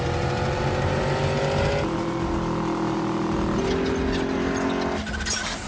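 A 1956 Ford Fairlane's engine held at high revs under full throttle. Its pitch climbs slowly, then drops and jumps in steps about halfway through and again near the end.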